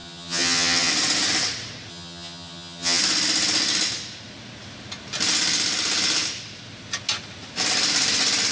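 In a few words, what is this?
air tool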